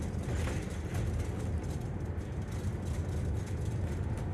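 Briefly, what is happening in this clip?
Interior running noise of an Alexander Dennis Enviro400 MMC double-decker bus on the move: a steady engine and road hum.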